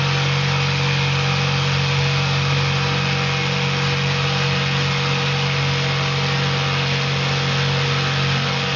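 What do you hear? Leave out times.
Electric saw running steadily as it cuts the sink opening through a newly installed countertop, a loud, even motor hum with cutting noise over it.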